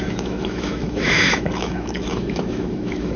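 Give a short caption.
People chewing and biting into fried chicken close to the microphone, with scattered short crunches of the breading.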